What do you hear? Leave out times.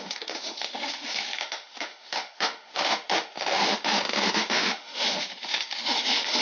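Clear adhesive plastic packing-slip pouch being peeled off a cardboard shipping box.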